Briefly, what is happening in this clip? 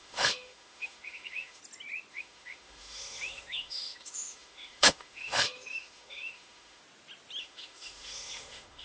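Small birds chirping and twittering without a break.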